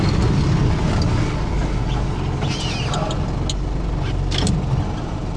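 Vehicle driving over a rough, rocky dirt track, heard from inside the cabin: a steady engine and road rumble with scattered rattles and knocks from the bumpy ground. The sharpest knock comes a little before three and a half seconds in.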